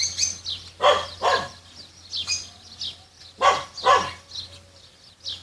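A dog barking repeatedly in short, sharp barks, several coming in quick pairs about half a second apart.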